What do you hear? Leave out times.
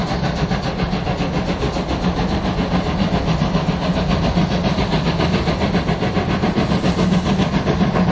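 Steam train hauled by class 01 steam locomotives, its exhaust and running noise a dense, steady rushing that grows steadily louder.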